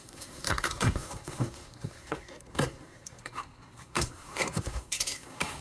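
A cardboard box being cut open with a box cutter: the blade slits the packing tape, and the cardboard flaps are pulled open, in a series of irregular sharp knocks, scrapes and rustles.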